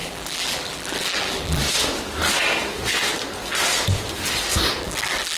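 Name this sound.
footsteps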